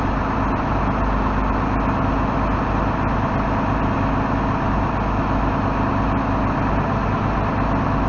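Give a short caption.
Heavy truck's diesel engine running steadily under light load, heard from inside the cab as the truck creeps along at low speed.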